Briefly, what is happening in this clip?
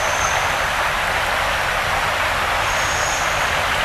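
Yarra River water flowing in a steady rush.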